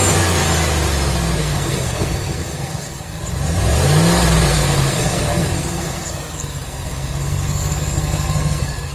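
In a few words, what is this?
truck engine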